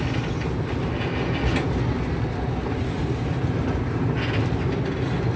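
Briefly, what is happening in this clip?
Small zoo park train rolling along its track, heard from an open car just behind the locomotive. Its wheels make a steady low rumble on the rails, with brief irregular rattles now and then.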